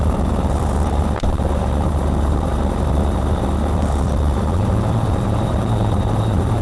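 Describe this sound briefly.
Car engine idling with a steady low hum, heard from inside the cabin through a dash camera's small microphone; the hum shifts pitch slightly a few times.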